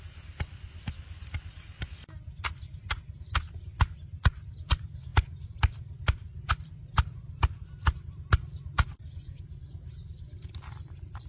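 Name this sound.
mortar and pestle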